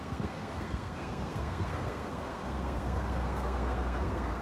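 Outdoor street background noise with a low rumble that comes in about halfway through and lasts about two seconds.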